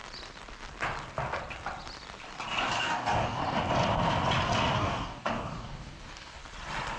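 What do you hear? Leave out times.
Steady rain falling.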